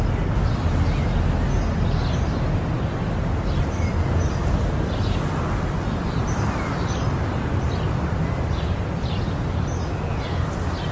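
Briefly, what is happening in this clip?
Outdoor ambience: small birds chirping in many short calls throughout, over a steady low rumble.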